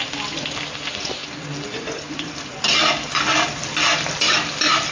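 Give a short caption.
Chopped chilies sizzling faintly in hot oil in a large wok.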